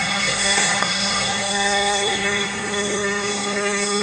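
Radio-controlled model airplane in flight, its motor and propeller giving a steady buzzing whine that fades a little near the end.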